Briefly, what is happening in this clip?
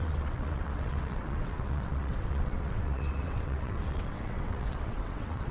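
Footsteps of a person walking on stone paving: a steady, even series of short taps over a low, steady rumble.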